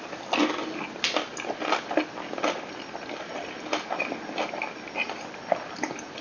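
A person chewing a mouthful of air-fried chicken: soft, irregular mouth clicks spread through the moment.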